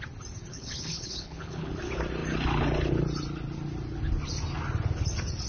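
Rustling and scuffling as a hand reaches into a wire cage of yellow-vented bulbuls to catch one, with the birds fluttering against the cage. The rustling swells loudest about two and a half seconds in.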